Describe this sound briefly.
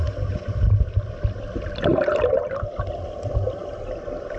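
Muffled underwater noise recorded through a submerged camera's housing.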